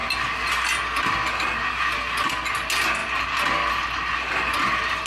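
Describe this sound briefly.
A rolling-ball kinetic sculpture of stainless steel wire running: 1/4-inch chrome steel balls roll, click and clack along the wire tracks and through the turning auger and chain drive.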